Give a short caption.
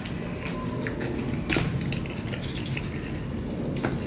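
Eating by hand from a steel plate: fingers mixing rice on the plate, with chewing and lip smacks. Scattered short clicks and smacks over a steady low background noise.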